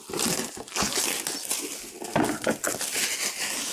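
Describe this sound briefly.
Trading-card box packaging being torn and crinkled open by hand: irregular rustling and ripping.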